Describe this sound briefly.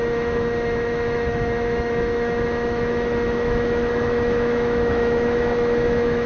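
Multiplex EasyStar RC plane's electric motor and pusher propeller running at a steady pitch, heard from a camera on board, with wind rushing over the microphone.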